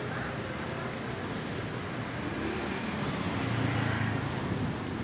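Steady background road traffic, swelling with a low rumble about three and a half seconds in.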